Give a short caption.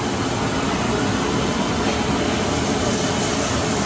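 Steady whirring hum of a kitchen appliance fan.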